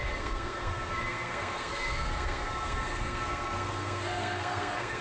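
Electric dog grooming clippers running steadily with a constant hum, worked through a dog's thick coat.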